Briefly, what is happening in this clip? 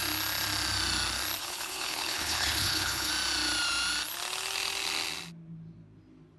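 Handheld power tool spinning a brass wire brush against the rusty cast-iron frame of a hand punch, a loud motor whine with a high overtone.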